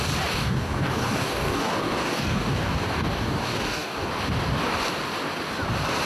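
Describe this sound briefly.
Wind buffeting the microphone over the rush of sea waves and spray.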